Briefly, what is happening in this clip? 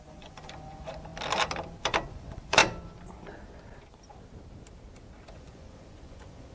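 Steel bolts and hardware clinking against a sawmill's steel blade-guide bracket as they are dropped in and threaded by hand.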